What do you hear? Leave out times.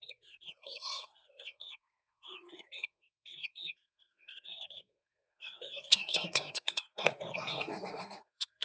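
Young chickens peeping in a rapid, continuous stream of short high chirps, with sharp clicks and knocks in the first part.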